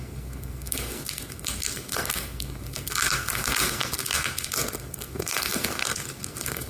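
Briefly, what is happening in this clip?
Thin plastic wrapper crinkling and tearing as fingers pull it open and peel it off a soft filled tube.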